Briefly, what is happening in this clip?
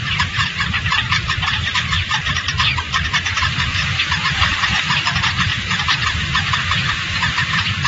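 A steady chorus of rapid ticking and chirring animal calls, with a faint low rumble beneath.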